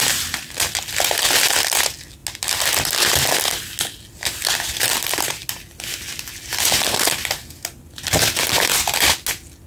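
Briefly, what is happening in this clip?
Small plastic sachets of diamond painting drills crinkling as they are handled and turned over, in irregular bursts of rustling with short pauses between.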